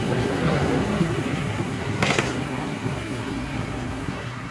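Steady engine and traffic noise from trucks and a bus on the road. A brief sharp crackle comes a little over one and a half seconds in.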